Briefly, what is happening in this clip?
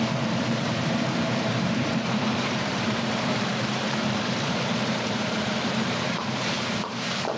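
Mapo tofu cooking in a wok over a gas wok burner: steady sizzling and bubbling under the burner's flame, with a burst of sizzle and steam as liquid hits the hot wok.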